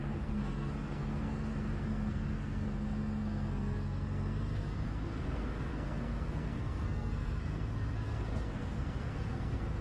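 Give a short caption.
LKT forestry skidder's diesel engine running steadily.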